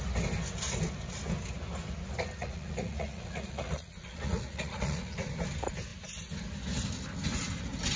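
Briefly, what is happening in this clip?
CSX diesel-electric freight locomotives passing close by, their engines running with a low rumble over the clicking of steel wheels on the rails.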